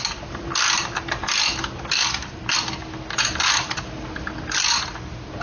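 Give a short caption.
Hand ratchet with an extension and 10 mm socket undoing a VANOS solenoid bolt.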